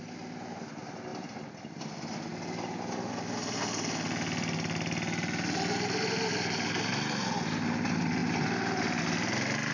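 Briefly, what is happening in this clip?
Go-kart's small engine running as the kart drives the dirt track.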